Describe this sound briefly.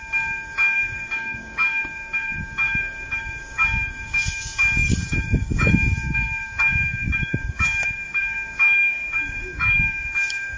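Level crossing's ZV-02 electric warning bell ringing in fast, even strokes, signalling that a train is approaching.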